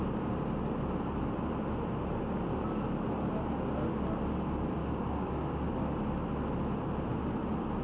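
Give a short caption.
Passenger shuttle boat's engine idling steadily at the quay, a loud, even low rumble.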